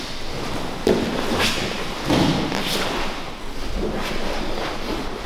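Bodies and hands thudding and scuffing on a grappling mat during a jiu-jitsu roll, a series of irregular dull thumps.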